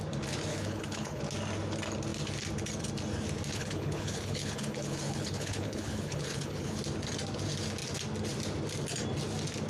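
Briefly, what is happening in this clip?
Scissors cutting through a thin, glossy red plastic sheet: a run of irregular crisp snips with the film crinkling, over a steady low hum.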